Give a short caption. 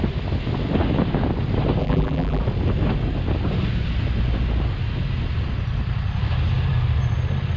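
BMW F 900 XR motorcycle's parallel-twin engine running at road speed, with wind rushing over the microphone.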